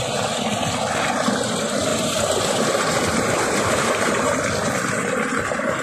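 Small, shallow forest stream flowing: a steady, unbroken sound of running water.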